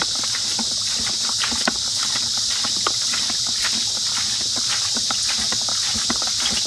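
Homemade bucket washing machine being worked by hand: a drilled plunger agitator pushed up and down through the lid of a 5-gallon plastic bucket, giving irregular knocks and clacks as it churns the clothes in the water. Insects chirr steadily underneath.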